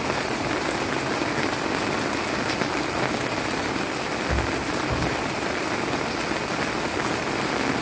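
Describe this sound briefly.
Steady monsoon-season rain falling, an even, constant hiss of drops.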